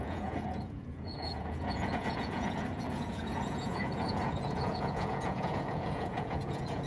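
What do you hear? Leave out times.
Crawler bulldozer working: its diesel engine running steadily under load while the steel tracks clank and squeal.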